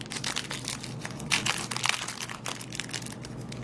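Foil trading-card pack wrapper crinkling and crackling as it is handled and worked open by hand, a steady run of small irregular crackles.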